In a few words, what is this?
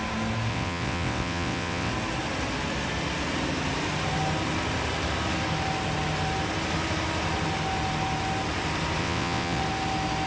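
gas compressor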